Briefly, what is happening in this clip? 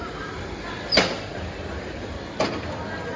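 Busy night street ambience.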